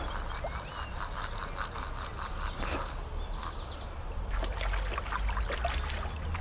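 Zebco 202 spincast reel being cranked against a hooked trout, clicking at an even pace of about four clicks a second. Later the trout splashes at the surface as it is drawn in.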